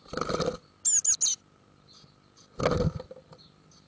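Small bird's wings fluttering close up inside a wooden nest box as it arrives, then three quick, loud high chirps falling in pitch, then another short flurry of wing and body noise.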